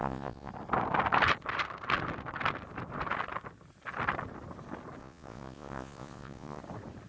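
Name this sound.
wind noise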